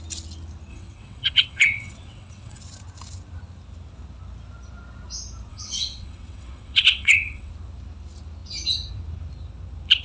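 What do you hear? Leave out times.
Yellow-vented bulbul singing.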